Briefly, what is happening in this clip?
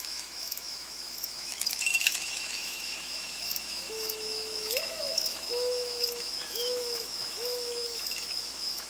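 Insects chirring in a steady, rapidly pulsing drone.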